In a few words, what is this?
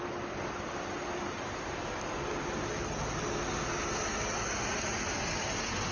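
turboprop engine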